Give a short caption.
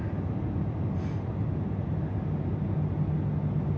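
Steady low mechanical hum and rumble.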